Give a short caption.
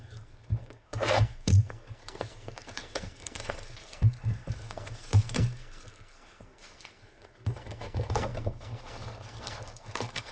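Plastic shrink wrap being torn and crinkled off a sealed trading-card box, in several bursts of crackling with sharp snaps and taps as the box is handled.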